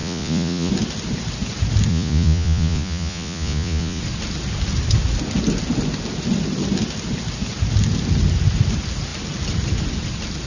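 Rain falling steadily on a wet wooden boardwalk and puddles, with fine drop ticks over the hiss. Underneath runs a low rumble that swells and fades every couple of seconds.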